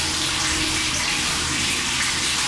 Tulse Hill, UK - Thames Water Manhole
Recorded with a pair of DPA 4060s and a Marantz PMD661